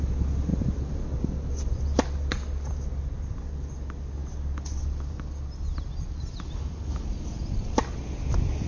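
Tennis balls being hit on a hard court: sharp pops of racket strings on the ball and balls knocking off the court, loudest about two seconds in and again near the end, over a steady low wind rumble on the microphone.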